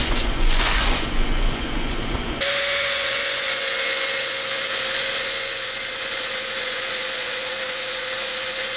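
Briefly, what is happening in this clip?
Makita XPH12 18 V cordless hammer driver-drill running at a steady speed, its motor whine holding one pitch, while a twist bit bores into the edge of a wooden board with scratchy squeaks of the bit cutting wood.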